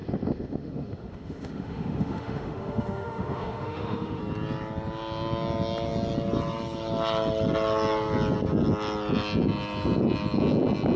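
One-third scale Waco YMF5 radio-controlled biplane's engine and propeller droning overhead, the pitch rising gently to a peak about six and a half to seven and a half seconds in and then dropping as the model passes. Wind rumbles on the microphone at the start and again about nine and a half seconds in.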